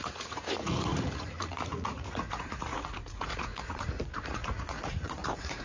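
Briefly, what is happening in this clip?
Horse hooves clip-clopping on a paved path as horses walk, an irregular run of clops.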